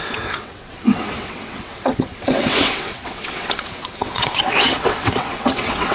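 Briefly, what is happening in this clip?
Sounds of a meal at a table: forks and spoons clinking and scraping in metal bowls, with rustling and chewing.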